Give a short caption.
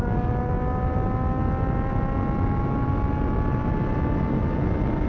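Kawasaki Z800 inline-four engine pulling hard at high revs under heavy wind rush, heard from the rider's seat.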